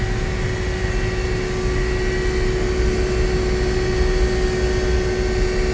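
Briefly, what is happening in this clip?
Steady hum of running machinery, with a low rumble and a few faint steady tones that come and go.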